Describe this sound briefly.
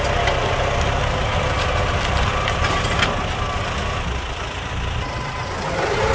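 Tractor engine running steadily with a wavering whine, and a few short knocks.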